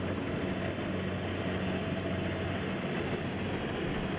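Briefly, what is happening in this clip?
Kubota DC-70 rice combine harvester's diesel engine running steadily, a constant low drone with no change in pace.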